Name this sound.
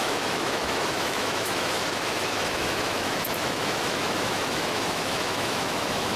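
ocean waves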